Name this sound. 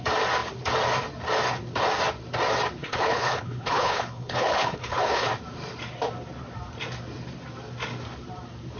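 hairbrush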